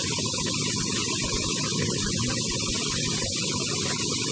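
Steady electrical hum and hiss of the microphone and sound system, with no other sound.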